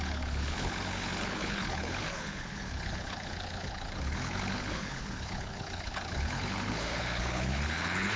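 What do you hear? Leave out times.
Car engine revving up and down as its wheels spin in the snow, failing to pull away up a steep snowy slope.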